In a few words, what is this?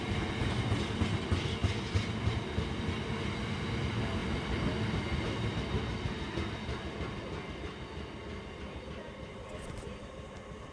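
train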